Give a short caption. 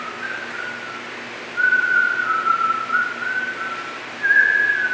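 A person whistling a slow tune in held notes that step up and down, over a faint steady low hum.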